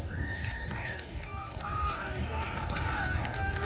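Drift car tyres squealing: a wavering high screech that holds, then jumps and slides in pitch, over a steady low engine and crowd rumble.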